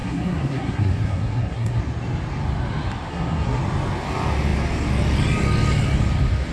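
A motor scooter running along the street and passing, its engine and tyres louder around five to six seconds in, over a steady low rumble of traffic.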